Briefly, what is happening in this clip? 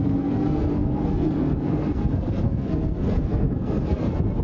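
Outboard motor boat engines running at speed, their steady drone mixed with wind buffeting the microphone and rushing water.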